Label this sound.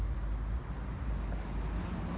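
car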